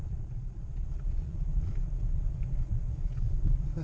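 Jeep Grand Cherokee ZJ driving on a dirt road, heard from inside the cabin: a steady low rumble of engine and tyres, with a few faint ticks.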